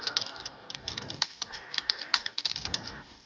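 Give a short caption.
Typing on a computer keyboard: a quick, uneven run of key clicks as a short phrase is keyed in.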